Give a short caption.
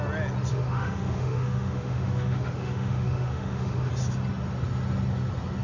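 Steady low drone of a vehicle's engines heard from inside its cabin: a constant deep hum with a higher hum above it and a wash of noise.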